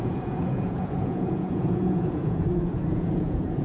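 A vehicle running steadily, a low humming tone over a constant noise, with no clear change in pitch or level.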